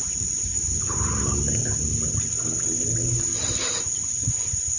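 Steady high-pitched insect drone, with a low rumble underneath and a brief rustle a little before four seconds in.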